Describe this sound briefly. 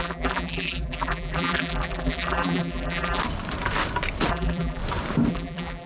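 Scattered knocks, scuffs and crunching steps of someone climbing onto a metal truck flatbed and settling into a seat at a rifle rest; no shots are fired.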